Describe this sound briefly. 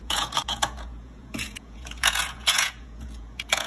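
Hard plastic toy food and plastic containers being handled: irregular sharp clicks and taps as pieces are set down and moved, over a low steady hum.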